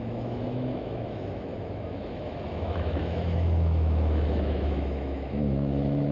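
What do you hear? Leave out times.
Road traffic close by: car engines running and accelerating past over a steady low noise.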